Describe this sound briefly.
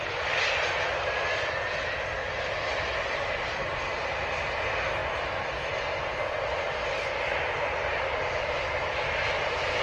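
Airliner engines running on the runway.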